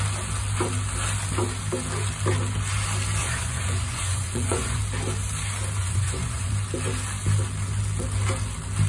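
A wooden spatula stirring macaroni into creamy spinach in a nonstick pan, with short scraping strokes every half second to a second. Under the strokes the mixture sizzles steadily on the heat, over a steady low hum.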